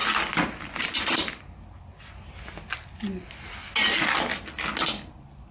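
Kitchen utensils clinking and clattering against dishes and pans, in two spells: one at the start and a shorter one after a quiet gap.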